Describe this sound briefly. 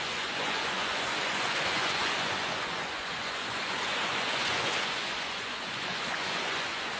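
Small waves breaking and washing up a sandy beach.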